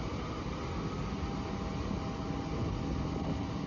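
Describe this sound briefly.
John Deere S770 combine harvester running while cutting wheat with its MacDon FlexDraper header.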